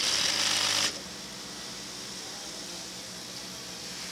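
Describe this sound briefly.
Industrial single-needle sewing machine stitching a hem in short runs.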